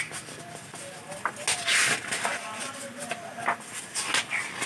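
Paper pages of a textbook being flipped by hand, rustling with several sharp crackling snaps as the pages turn over.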